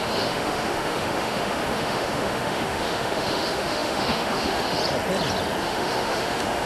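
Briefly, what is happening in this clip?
Steady rush of flowing river water.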